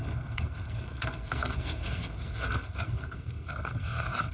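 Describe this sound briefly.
Irregularly shaped Neoparth naphthalene mothball being crushed between gloved fingers: scattered faint crackles with a few sharper snaps as the tablet cracks and crumbles.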